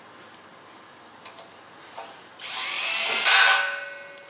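Cordless drill driving a 3/4-inch screw into a threaded insert in a metal display-stand frame: the motor whirs up for about a second and ends in a sharp clack, which fades out over the next second.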